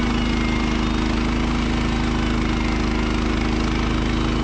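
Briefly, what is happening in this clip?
Kohler gasoline engine of a Woodland Mills HM130 Max portable bandsaw mill running steadily just after its first start of the day.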